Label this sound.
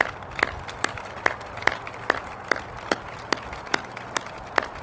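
clapping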